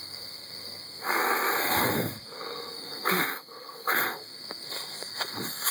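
A person breathing close to the microphone: one longer exhale, then two short sharp breaths a second apart, over steady chirring of crickets.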